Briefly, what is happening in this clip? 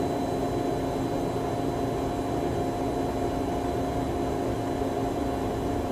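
Steady mechanical hum with a few held tones from a powered-up Star SR-20 CNC Swiss-type automatic lathe, running without any cutting or impact sounds.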